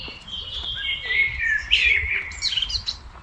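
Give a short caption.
Several songbirds singing and chirping, with trills and short phrases overlapping throughout, over a low steady rumble.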